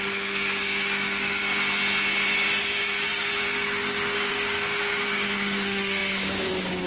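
Mosquito XE ultralight helicopter hovering close by: a steady engine drone with a high whine over rotor noise. Near the end the pitch drops slightly as it settles toward the ground.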